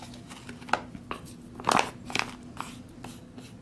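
A microwavable food pouch crinkling and crackling in irregular sharp bursts as it is squeezed and handled to empty out the pasta.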